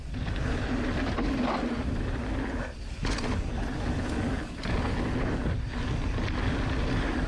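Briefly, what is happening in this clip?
Mountain bike ridden down a dirt and gravel trail.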